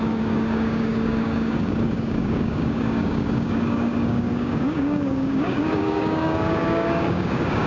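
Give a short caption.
Sportbike engine with steady wind rush on the helmet camera: it runs at a steady pitch.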